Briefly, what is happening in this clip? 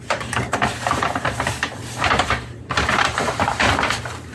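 Brown paper bag crinkling and rustling in irregular crackles as it is handled and pulled down over a head.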